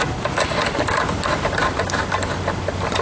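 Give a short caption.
Small, irregular clicks and ticks of a screwdriver turning a terminal screw on a car-audio capacitor, clamping the ground cable tight.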